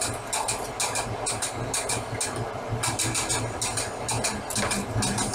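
Kitchen knife striking a cutting board in quick, irregular chopping strokes, several a second.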